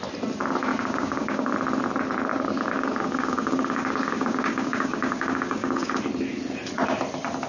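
HEXBUG Nano robotic toy's vibration motor buzzing as the little bristle-legged bug skitters across a hard vinyl tile floor, a fast rattling. It stops about five and a half seconds in, then starts again briefly near the end.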